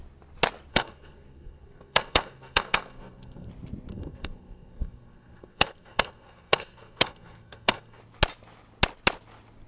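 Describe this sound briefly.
Springfield XD(M) pistol fired rapidly in quick pairs of shots on a practical-shooting stage, with short pauses as the shooter moves between positions.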